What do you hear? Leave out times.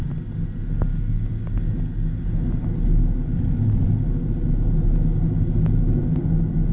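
Snowmobile engine and track running along a groomed trail.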